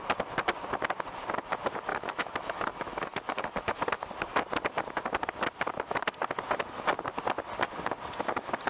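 A car driving, heard with a rapid, irregular crackling and buffeting noise of several bursts a second.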